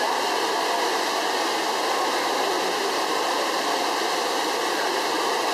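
Water of the Trevi Fountain pouring over its rock cascades into the basin: a steady, even rush.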